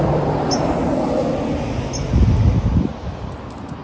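Low steady rumble of traffic, growing louder for about a second around the middle. A few short, high bird chirps sound in the first second and a half.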